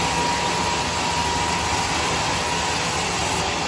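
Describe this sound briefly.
Homemade band sawmill running, its band blade cutting lengthwise through a teak beam.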